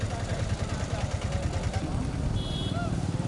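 A tractor's engine running steadily close by, a low rapid chugging, with voices around it.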